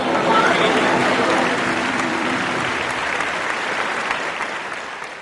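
Audience applauding, dense and even, fading out near the end. A few held tones sound beneath the applause in the first half.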